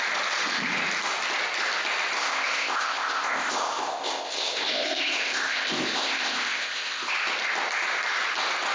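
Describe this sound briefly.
Aikido throws and breakfalls on a dojo mat: repeated slaps and thuds of bodies and bare feet on the mat over the rustle of heavy cotton uniforms, with a few short voice sounds from the partners.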